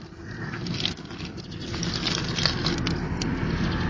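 Nylon fishing net being pulled and untangled over a heap of muddy catch on the ground: scattered small clicks and rustles, over a steady low background noise.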